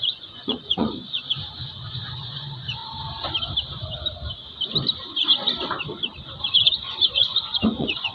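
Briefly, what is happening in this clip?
Chicks peeping in quick, high, short notes while sheltering under a brooding hen.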